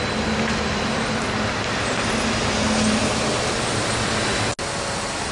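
Pickup truck driving past slowly, its engine hum and tyre noise swelling about two and a half seconds in. The sound drops out for an instant near the end and gives way to a steadier, higher hum.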